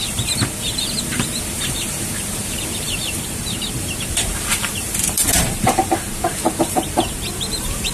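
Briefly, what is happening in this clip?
A flock of young Rhode Island Red chickens clucking and peeping continually.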